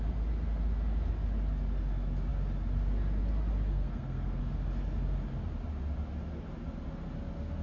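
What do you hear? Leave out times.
Inside a Scania CNG city bus with a five-cylinder gas engine.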